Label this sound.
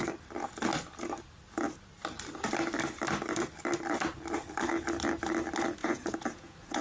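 cat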